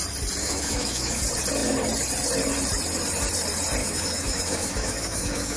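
Blade-grinding attachment of a bandsaw blade butt welder: its electric motor spinning a grinding wheel against the welded joint of a bi-metal bandsaw blade, grinding the weld burr flush. A loud, steady rushing hiss.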